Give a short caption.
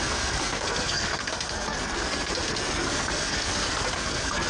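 Close-up running noise of the 15-inch-gauge steam locomotive 'The Bug' on the move: a steady mix of rail clatter and running gear.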